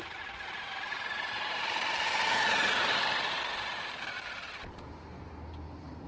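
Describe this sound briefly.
1/10-scale electric RC car driving fast: a high motor and gear whine that swells and fades as it passes, several times over, breaking off abruptly a few times between passes.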